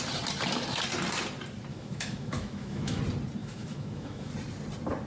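Scattered faint clicks and light knocks of kitchen handling: utensils knocking in a drawer as a rolling pin is fetched, and a hand patting flour onto a wooden worktop.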